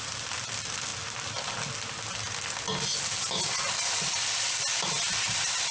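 Pad thai rice noodles sizzling in a hot wok as they are tossed with metal tongs, the tongs clacking against the wok a few times. The sizzle gets louder about two and a half seconds in.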